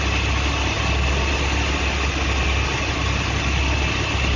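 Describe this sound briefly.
Fishing boat's engine running steadily: a continuous low drone with an even hiss above it and no break.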